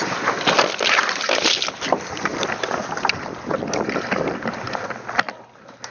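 Footsteps and rustling as a player pushes through tall grass and walks a dirt path, with a run of small clicks and brushing noises, and one sharp click about five seconds in.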